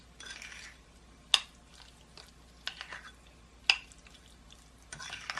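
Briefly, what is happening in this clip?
Wooden spoon stirring brown sugar into cooked black tapioca pearls in a glass bowl.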